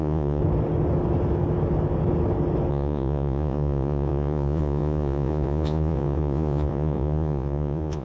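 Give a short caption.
Small 3 V DC motor spinning a plastic fan in a homemade toy air conditioner, switched on with a steady whirring hum that holds two even tones.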